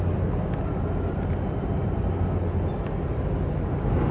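Steady low outdoor rumble with a hum, like distant engines and harbour noise, broken by a split-second dropout just after the start.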